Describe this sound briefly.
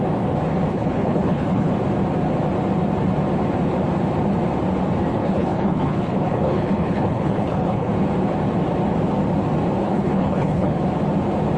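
Steady cabin noise inside a Boeing 777-300 airliner during the climb: the engines and rushing air make an even, unbroken low drone with a hiss above it.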